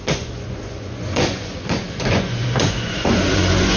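Plastic casing panel of a Hitachi EP-EV1000 air purifier-dehumidifier being handled, giving four sharp clicks and knocks, the loudest about one and a half seconds in, over a low steady hum.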